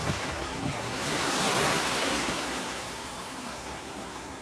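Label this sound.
ocean waves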